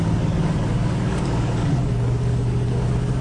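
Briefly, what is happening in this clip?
1967 Chevy II Nova wagon's engine heard from inside the cabin, idling low and steady.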